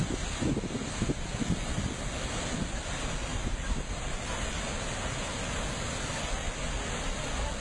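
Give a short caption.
Heavy ocean surf surging and churning against a rocky shore, a steady rush of whitewater, with wind buffeting the microphone.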